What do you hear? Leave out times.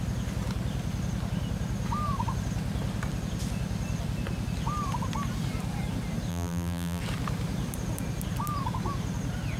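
Birds calling in short arched notes.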